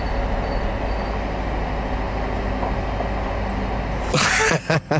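BMW R1250GSA boxer-twin engine running steadily under wind and road rush while riding. About four seconds in, a few sudden loud bursts of noise break in.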